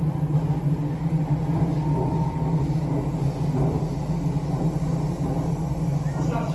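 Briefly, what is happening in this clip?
Jakarta MRT train running on its elevated track, heard from inside the carriage: a steady rumble of wheels on rail with a running hum.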